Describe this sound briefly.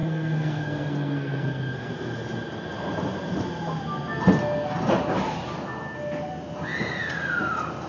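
Kintetsu 7000-series train's Mitsubishi IGBT-VVVF inverter and traction motors whining down in pitch under braking as the train slows to a stop at a station.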